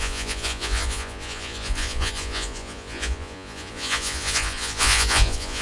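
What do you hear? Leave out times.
Plastic wrapping on a book package being crinkled, torn and pulled off by hand, in irregular rustling bursts, with a few low thumps of handling on the table.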